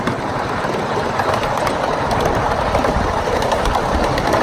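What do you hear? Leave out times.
1-inch-scale ride-on miniature train running along its track, wheels clattering over the rails.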